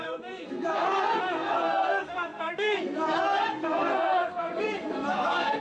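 Crowd chatter: many people talking over one another at once.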